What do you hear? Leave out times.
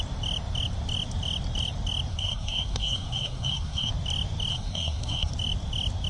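Crickets chirping over the soft sound of a wood fire burned down to embers.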